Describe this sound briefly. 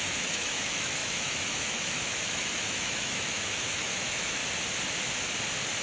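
Waterfall and rapids of the Hérisson river: a steady, even rush of falling and tumbling water.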